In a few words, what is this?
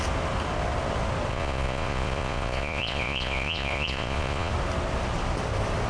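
bird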